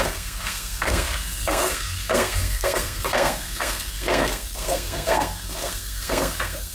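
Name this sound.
stirring pan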